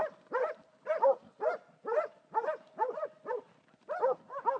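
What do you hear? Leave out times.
Spitz-type hunting dogs bay-barking at wild boars.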